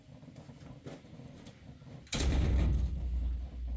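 A door opening with a sudden bang or scrape a little over two seconds in, followed by a loud low rumble.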